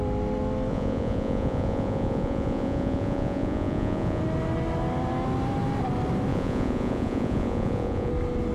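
Sport motorcycle engine under way at highway speed, its note climbing slowly as it pulls. About two-thirds of the way through the pitch drops, then holds steady. Heavy wind rush on the microphone throughout.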